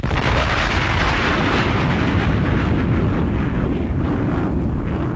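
A loud, steady noise with a deep rumble sets in suddenly, then fades slowly near the end.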